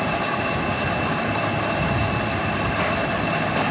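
Steady background hum and hiss, unchanging, with a faint high steady whine above it.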